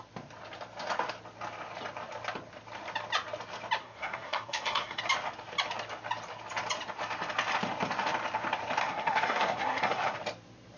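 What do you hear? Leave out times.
Hand-cranked plastic ramen noodle machine turning, its mechanism clicking and rattling as a sheet of dough is pressed through the rollers.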